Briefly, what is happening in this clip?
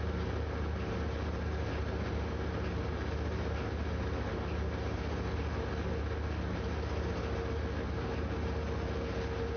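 Steady running noise heard from inside the cab of a diesel commuter locomotive moving along the line. A low engine drone and the rumble of wheels on rail run under one steady, high-pitched whine, with no horn or sharp event.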